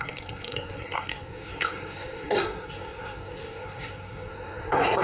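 Scattered small clicks and drip-like ticks, with a sharper knock about two and a half seconds in and a short cluster of louder knocks near the end.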